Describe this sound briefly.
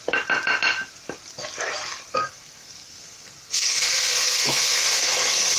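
Spoon clinks and taps against a steel cooking pot while spices go into the oil.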